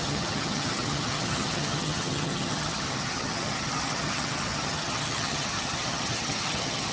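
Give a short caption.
Large waterfall in spate, heavy muddy water plunging into a pool below: a loud, steady rush of falling water.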